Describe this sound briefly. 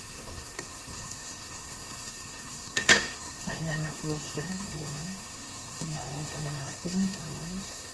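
Meat and onions sizzling as they brown in a stockpot, with a spatula stirring and now and then knocking against the pot.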